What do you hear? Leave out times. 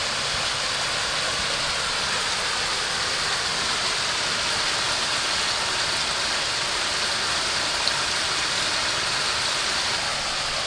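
Steady rushing background noise.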